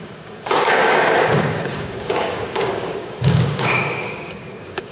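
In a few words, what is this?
squash ball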